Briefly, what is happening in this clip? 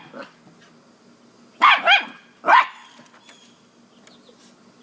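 Corgi barking up at a cat.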